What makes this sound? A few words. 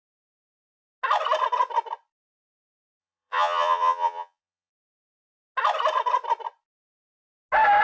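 turkey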